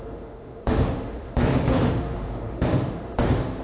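Kerala temple-festival fireworks (vedikettu) going off: five loud bangs at uneven intervals in about three seconds, each followed by a rumbling decay.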